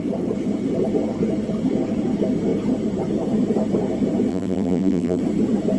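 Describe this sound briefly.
Steady low rumble and hum of aquarium equipment: air pumps driving bubbling sponge filters, running constantly.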